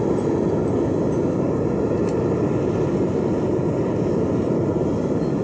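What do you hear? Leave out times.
Propane burner of a homemade foundry furnace running at full pressure: a steady rushing flame noise.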